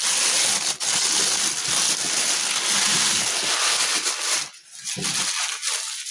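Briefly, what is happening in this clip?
Thin white wrapping paper being torn and crumpled as it is pulled off a small cardboard box.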